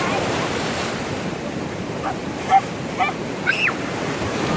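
Sea surf washing on the shore, a steady rush of waves, with a few short high-pitched children's cries about halfway through.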